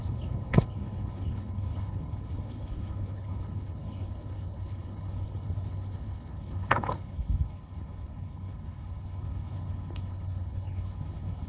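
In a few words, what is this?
insects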